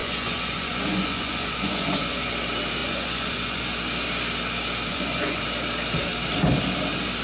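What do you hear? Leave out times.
Kitchen tap running steadily while a bowl is rinsed with clean water.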